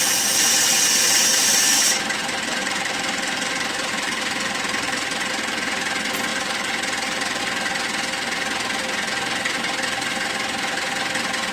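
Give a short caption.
Wheel loader's diesel engine idling steadily on a test run after servicing.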